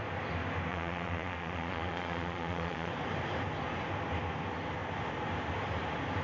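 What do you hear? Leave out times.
Jabodebek LRT electric train running close by on the elevated track: a steady rolling rumble with a faint constant whine.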